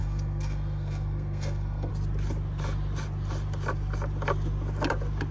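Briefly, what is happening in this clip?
Irregular clicks and rubbing from handling under the open front panel of a Mercedes lorry during its pre-start fluid check.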